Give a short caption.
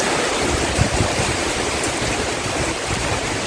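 Heavy rain falling steadily, with wind gusting over the microphone.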